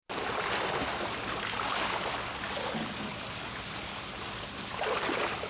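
Swimming pool water splashing and lapping as a person moves through it to the pool edge, with louder splashes about a second in and again near the end.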